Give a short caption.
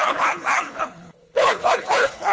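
Dogs barking at each other through a metal gate, in rapid volleys of barks: about six bouts with short pauses between.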